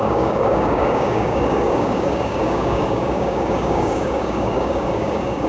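Electric commuter train running on the rails with a steady rumble.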